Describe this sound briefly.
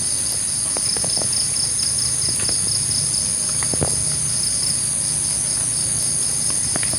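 Night insect chorus of crickets and other insects: a steady shrill at several high pitches, the lowest a fast pulsing trill, with a few faint clicks.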